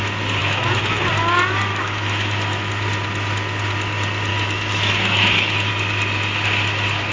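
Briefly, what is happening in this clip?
Steady low hum heard from inside a car.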